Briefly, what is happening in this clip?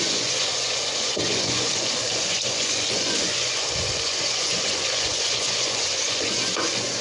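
Onion-tomato spice masala frying in oil in a metal pot, with a steady sizzle as a wooden spatula stirs it. A few sharp clicks of the spatula against the pot come through the sizzle.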